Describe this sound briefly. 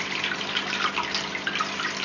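Tiered tabletop fountain running: water trickling and splashing in many small streams from tier to tier into the basin, with a faint steady hum underneath.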